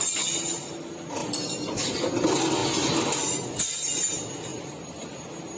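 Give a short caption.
Automatic 2D CNC wire forming machine running, feeding and bending steel wire.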